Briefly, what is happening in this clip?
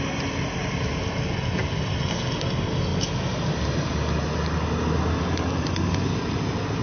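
Steady low outdoor background rumble with a few faint clicks.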